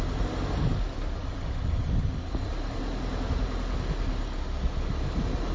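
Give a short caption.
2020 Subaru Outback driving over a rutted dirt trail: the engine runs steadily under a low rumble from the tyres and suspension on the rough ground.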